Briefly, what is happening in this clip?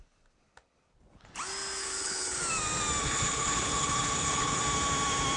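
A few light knocks.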